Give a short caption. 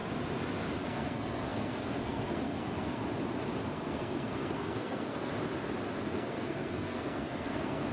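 Rough storm surf breaking on a sandy beach: a steady, unbroken wash of waves.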